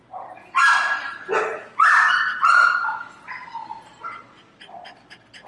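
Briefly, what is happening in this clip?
Another dog barking.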